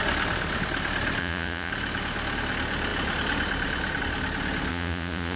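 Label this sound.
skid steer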